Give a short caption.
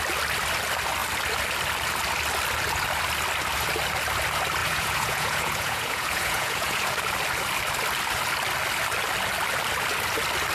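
Water running steadily over the rocks of a small disappearing (pondless) backyard waterfall, an even trickle and splash.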